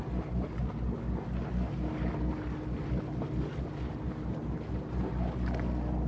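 Boat engine running steadily with a low hum, while wind buffets the microphone.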